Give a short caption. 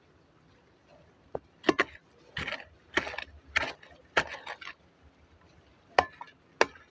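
Digging in hard soil.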